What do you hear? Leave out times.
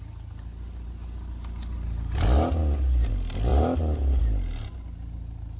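Fiat Uno SCR's engine being revved in a string of short blips over a steady idle.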